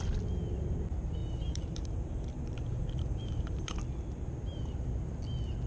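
A small bird chirping over and over, short high chirps about once a second, with two sharp clicks about one and a half and three and a half seconds in.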